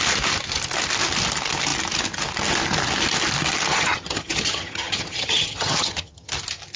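Thin clear plastic bag crinkling and rustling as a plastic model-kit sprue is slid out of it and the bag is pulled away. The crackling is dense for the first few seconds, then thins into scattered crinkles about six seconds in.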